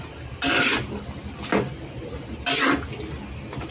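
Metal tongs stirring vegetables and shrimp in coconut milk in a stainless steel pan. There are two short scrapes of metal against the pan, with a single sharp clink between them.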